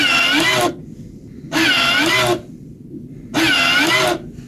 Sound effects > Other mechanisms, engines, machines
MOTRSrvo-Samsung Galaxy Smartphone, MCU Purely Auto Hand Sanitizer Nicholas Judy TDC
A Purell auto hand sanitizer motor.
auto, Phone-recording, purell, sanitizer